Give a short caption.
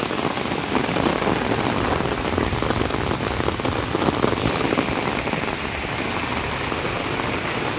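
Steady heavy rain falling on a concrete path and the surrounding plants.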